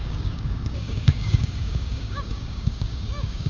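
Footballs being kicked on a grass pitch: dull thumps at irregular intervals, the loudest a little over a second in. Two short calls, each rising then falling in pitch, about a second apart in the second half.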